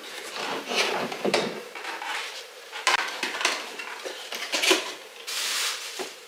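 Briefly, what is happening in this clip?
Small objects being handled and set down: a run of light clicks, taps and rustles.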